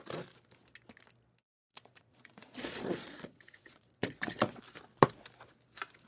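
Cardboard and packing tape being torn and crinkled as a sealed case of trading-card boxes is opened: a long tearing rasp about two and a half seconds in, then a run of sharp cardboard clicks and knocks, the loudest one near the end.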